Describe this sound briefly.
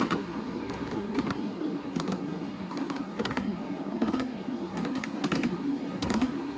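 Ride-on miniature train running along 7.25-inch gauge track: a steady rumble of the cars with frequent sharp clicks and knocks from the wheels over the track and trestle. Later on the clicks thin out and the sound grows duller.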